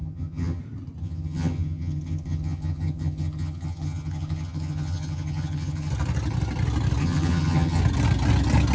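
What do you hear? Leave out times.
1976 Chevy Nova drag car's 355 small-block Chevy V8 idling loudly.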